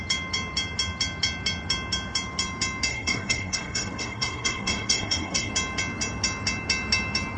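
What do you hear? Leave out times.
A car passes.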